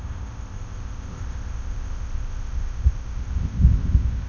field and thunder, Latvia
thunder storm approaching
July 2010